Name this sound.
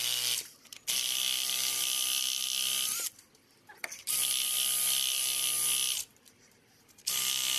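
power drill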